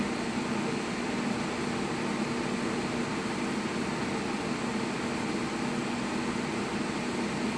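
A steady, unchanging fan-like hum with hiss in a small room, with no clicks or other events.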